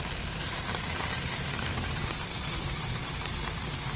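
Chopped vegetables and soaked moong dal frying in oil in a pan, a steady sizzle.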